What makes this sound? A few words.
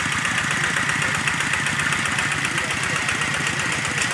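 walking tractor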